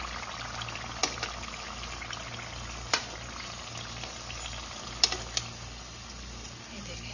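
Spring rolls deep-frying in hot oil, sizzling steadily, with about five sharp clicks of a metal slotted spoon and tongs against the pan as the golden-brown rolls are lifted out.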